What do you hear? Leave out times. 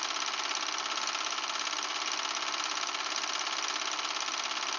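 Home-movie film projector running: a steady mechanical whir and clatter at an even pitch.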